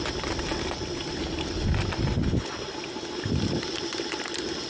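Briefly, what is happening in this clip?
Mutton curry simmering in an aluminium handi: a steady watery hiss with scattered faint crackles.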